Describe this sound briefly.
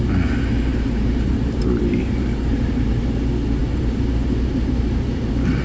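Steady low mechanical hum throughout, with a few faint scrapes and clicks of a steel pick working the pins inside a lock cylinder.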